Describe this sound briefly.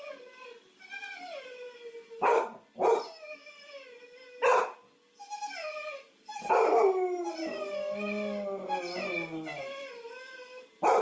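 Cocker spaniel whining and howling in short, falling, pitched cries, broken by six sharp barks, two of them in quick pairs.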